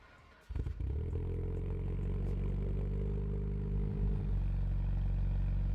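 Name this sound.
car engine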